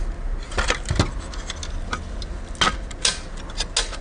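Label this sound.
modem parts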